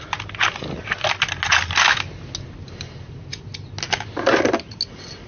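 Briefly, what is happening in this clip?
Metal hand tools (sockets, pliers, wrenches) clinking and rattling against each other in a toolbox tray as a hand rummages through them. A string of separate clinks, a few of them ringing briefly.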